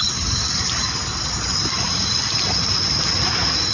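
Garden hose spraying a stream of water onto a dog and the wet patio stones, a steady splashing hiss.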